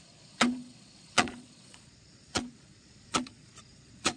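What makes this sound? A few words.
bamboo chopping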